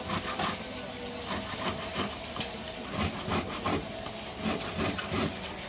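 Short, irregular strokes of a small hand file scraping the silver bezel of a pendant, with the piece braced against a wooden bench pin; the strokes grow louder in the second half.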